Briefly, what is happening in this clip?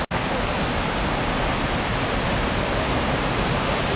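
Steady rushing of Multnomah Falls, a tall plunging waterfall, heard as an even wash of noise.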